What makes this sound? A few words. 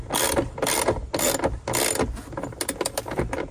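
ratchet wrench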